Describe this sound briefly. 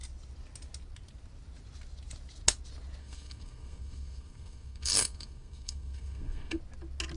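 Hand tools being handled: a socket ratchet wrench picked up and fitted onto a nut. Scattered light clicks and clinks run through.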